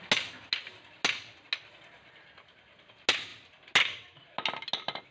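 Hammer striking the top of a steel pipe slipped over a motor rotor's shaft, driving a ball bearing down onto the shaft. Sharp metallic blows come about two a second at first, then two heavy blows about three seconds in, then lighter clinks near the end.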